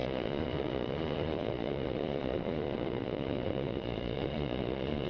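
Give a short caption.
Kawasaki KLX250SF's single-cylinder engine through a Muzzy aftermarket exhaust, running steadily under way.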